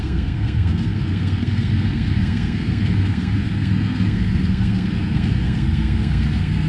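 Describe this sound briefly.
Gas pump dispensing fuel into a car's tank: a steady low rumble of the fuel flowing with no break.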